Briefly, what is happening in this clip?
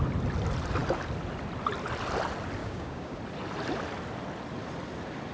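Small lake waves lapping at the shoreline.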